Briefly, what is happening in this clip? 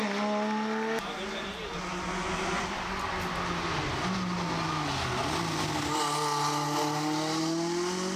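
Rally car engines revving hard, several cars in turn, the engine note rising and falling over and over with throttle and gear changes.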